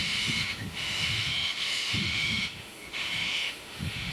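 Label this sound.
bird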